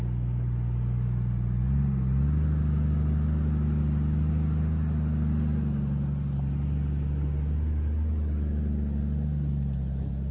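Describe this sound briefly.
Lifted off-road Jeep's engine revving up and down under load as it crawls over rocks.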